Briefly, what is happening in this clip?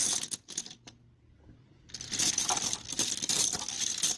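Okey tiles clattering: two short loud pours onto the table.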